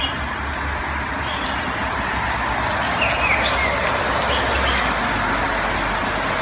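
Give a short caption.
Electric scooter rolling over brick pavers, its tyre noise growing louder as it comes closer, while its brushless hub motor stays almost silent. A few faint bird chirps and a low rumble lie underneath.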